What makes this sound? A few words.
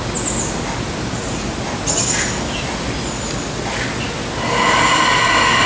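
breathing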